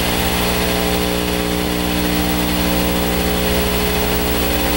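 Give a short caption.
Steady electrical mains hum with hiss and no other sound.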